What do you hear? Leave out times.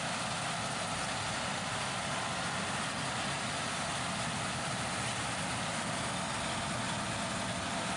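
John Deere 6230R tractor engine and a trailed Grimme SE 75-55 harvester's machinery running steadily under load while lifting onions.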